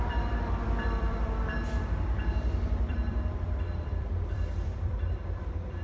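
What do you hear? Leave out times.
Amtrak Pacific Surfliner train, a diesel locomotive with bilevel cars, rolling past the platform as it pulls into the station.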